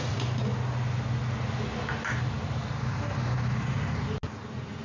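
Steady low hum with a light hiss as a covered pan of brinjal cooks on a gas burner, with one short click about two seconds in. The sound drops suddenly a little over four seconds in.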